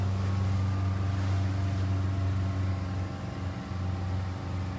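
Motorboat engine running steadily under way, a low even hum.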